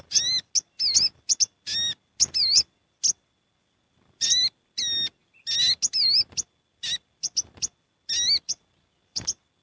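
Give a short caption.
A flock of olive-backed sunbirds (sogok ontong) calling together in a busy run of short, high, sharp chirps, one after another with little break.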